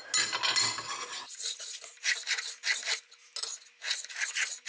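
A steel scribe scratching a center line along a knife blade's edge coated with layout fluid, as the blade slides over a granite surface plate. The scraping comes in a series of short strokes with brief gaps between them.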